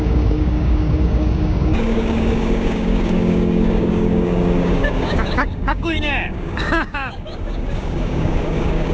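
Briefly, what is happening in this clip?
Lamborghini V12 engines cruising on the expressway, a steady loud engine note whose pitch drifts slowly upward.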